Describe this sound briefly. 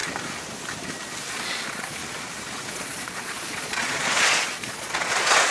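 Skis sliding and scraping over packed, groomed snow during a downhill run, with wind rushing over the microphone.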